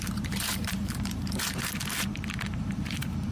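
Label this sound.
foil wrapper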